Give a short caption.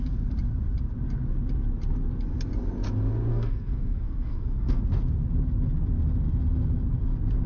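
1997 Honda Civic 1.4i's four-cylinder petrol engine and tyre noise heard from inside the cabin while driving.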